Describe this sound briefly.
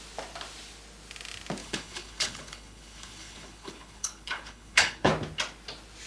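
Wooden door being opened and closed: scattered light clicks and knocks from the handle and latch.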